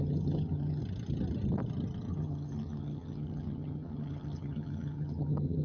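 Low rumble of a cargo ship's engine with wind buffeting the microphone. It eases in the middle, leaving a faint steady hum, and swells again near the end. One sharp knock sounds a little after one and a half seconds in.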